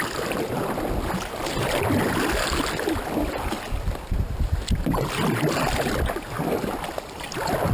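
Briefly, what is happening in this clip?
Kayak paddle strokes: a double-bladed paddle dipping and pulling through the sea.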